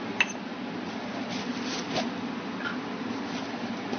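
Spice containers being handled on a kitchen counter: one sharp clink about half a second in, then brief rustling around two seconds in, over a steady low hum.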